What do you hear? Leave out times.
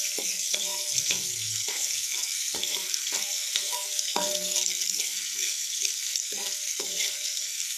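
Sliced onions sizzling steadily in hot oil in a wok.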